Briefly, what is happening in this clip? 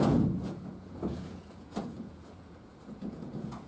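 Air die grinder with a cut-off wheel whining as it cuts through the rusted sheet metal of a truck's wheel arch, its pitch sagging and recovering as the wheel loads up in the cut.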